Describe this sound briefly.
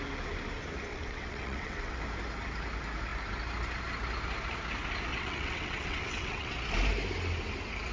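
A slow line of trucks and recovery lorries passing, their diesel engines running at low speed with a steady low rumble.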